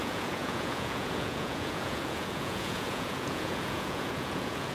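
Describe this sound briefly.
Whitewater of a man-made standing surf wave in a river, rushing steadily and evenly without a break.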